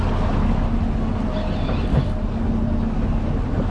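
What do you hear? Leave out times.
Strong wind buffeting the microphone over the steady hum of a boat's motor, with a few short knocks and clicks.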